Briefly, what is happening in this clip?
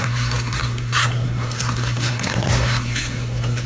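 Rubbing, rustling and scraping of a spotting scope's stretch fabric cover as it is tugged and worked along the scope body.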